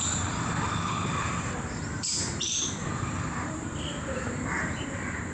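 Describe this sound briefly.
Small birds chirping.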